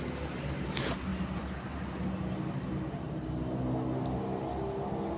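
Road traffic: a steady low rumble of passing vehicles, with an engine's drone swelling through the middle and later part. A single sharp click sounds about half a second in.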